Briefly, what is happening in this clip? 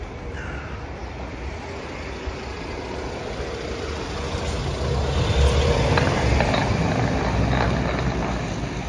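A motor vehicle passing by.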